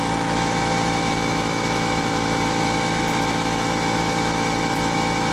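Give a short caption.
Engine-driven industrial vacuum unit running steadily under load.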